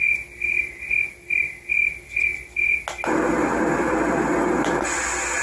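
Baby monitor's built-in soothing-sound tracks playing through its small speaker. It starts with a nature track of short chirps, about two a second. A click about two and a half seconds in switches it to a steady brown-noise hiss, and another click near the end changes that to a brighter white-noise hiss.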